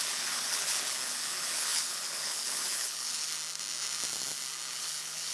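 Millermatic 211 MIG welder running a bead joining electrical conduit to 16-gauge sheet steel: a steady crackling hiss with a low hum underneath. It starts abruptly just after the beginning.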